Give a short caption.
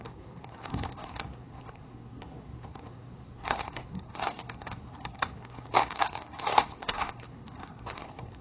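4x4 Rubik's Cube (Rubik's Revenge) being turned by hand.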